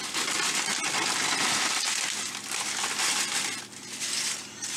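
Fritos corn chips pouring from their crinkly bag onto a casserole in a glass baking dish, a dense rattle of crisp chips and rustling bag, loudest about two seconds in. It then eases into softer rustling as a hand spreads the chips across the top.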